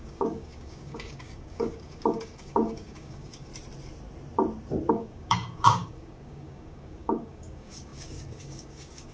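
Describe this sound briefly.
Shaving brush working up and applying lather.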